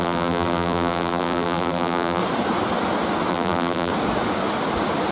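A steady, even rushing noise with no rhythm or pitch, which cuts off suddenly near the end.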